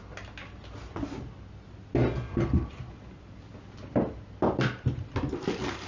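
Knocks and thuds of a corded circular saw and its cardboard box being handled while unpacking: one sharp knock about one and a half seconds in is the loudest, followed by several lighter knocks.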